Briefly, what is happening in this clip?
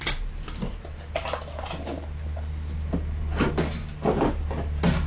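A metal card tin and a cardboard card box being picked up and moved off a table, giving a string of knocks and clatters over a low steady hum.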